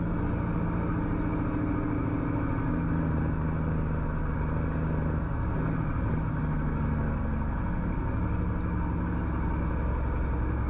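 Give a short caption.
Straight-piped 1984 Mack R600 semi with its Mack 237 six-cylinder diesel pulling a heavy load of corn at road speed, heard from inside the cab.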